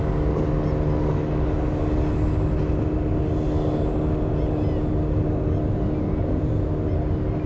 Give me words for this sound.
Soundscapes > Urban
AMBNaut-ZH6 Ambience, Nautical, River harbor, vehicles pass by, boats, motorcycles, cars, birds sing, people pass by, portuguese, walla FILI URPRU
Ambiência. Porto, tarde, gaivotas, barcos, motos e carros passando, perto do rio, sirenes, ruído da cidade, urbano, pessoas passando, português. Gravado no Centro de Manaus, Amazonas, Brasil. Gravação parte da Sonoteca Uirapuru. Em stereo, gravado com Zoom H6. // Sonoteca Uirapuru Ao utilizar o arquivo, fazer referência à Sonoteca Uirapuru Autora: Beatriz Filizola Ano: 2025 Apoio: UFF, CNPq. -- Ambience. Harbor, afternoon, seagulls, boats, motorcycles and cars pass by, near river, city hum, urban, people pass by, portuguese. Recorded at Downtown Manaus, Amazonas, Brazil. This recording is part of Sonoteca Uirapuru. Stereo, recorded with the Zoom H6. // Sonoteca Uirapuru When using this file, make sure to reference Sonoteca Uirapuru Author: Beatriz Filizola Year: 2025 This project is supported by UFF and CNPq.
ambience, barcos, birds, brazil, bus, car, city, field-recording, general-noise, harbor, honk, moto, motorcycle, pass-by, porto, rumble, sirens, soundscape, traffic, transito, vehicles, vozerio, walla